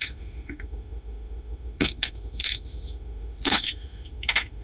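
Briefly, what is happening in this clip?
Flex-cable press-fit connectors on a smartphone's main board being popped off with a plastic pry tool: a string of small, sharp clicks at irregular intervals.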